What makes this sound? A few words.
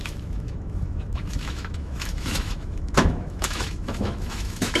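nitrogen purge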